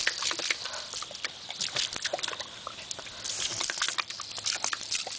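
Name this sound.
dog and hose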